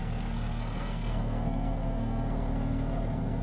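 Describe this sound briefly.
Skid steer loader's engine running steadily under load while the machine drives, carrying a tank on its front.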